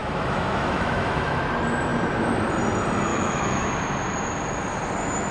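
Steady city ambience of distant traffic noise, fading in at the start. Faint thin high tones join it about one and a half seconds in.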